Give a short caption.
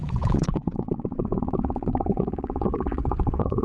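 Loud low rumble of the camera being handled and jostled on a kayak.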